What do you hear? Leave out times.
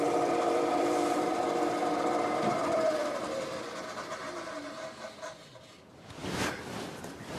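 Milling machine spindle running as a twist drill cuts a blind hole into 4140 steel, a steady machine hum with cutting noise.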